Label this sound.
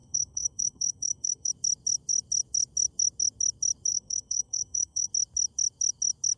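cricket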